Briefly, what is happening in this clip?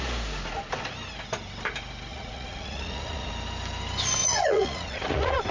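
A motor vehicle's engine running with a low rumble.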